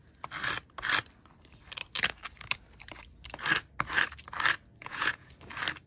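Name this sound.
metal tape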